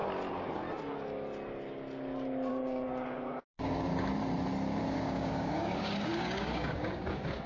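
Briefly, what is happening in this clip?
Drag-racing cars accelerating hard down the strip, engine pitch climbing and stepping with gear changes as they pull away.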